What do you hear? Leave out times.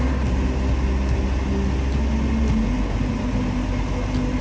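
Heavy diesel engine running steadily with a deep, continuous rumble.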